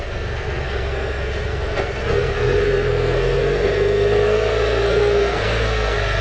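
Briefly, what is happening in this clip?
BMW F800GS parallel-twin engine running under way, its note rising and falling with the throttle, over a heavy rumble of wind on the microphone.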